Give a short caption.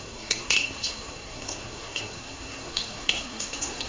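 Steel spatula clinking and scraping lightly against a stainless steel kadai of heating oil: scattered short metallic clicks, some in quick pairs and runs, over a low steady hum.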